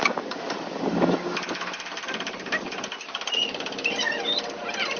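Metal lathe turning the welded axle shaft, with a rapid, steady mechanical rattle from about one and a half seconds in.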